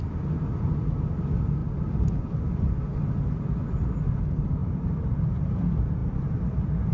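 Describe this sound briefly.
A car being driven: steady engine and road noise, with a few faint ticks late on.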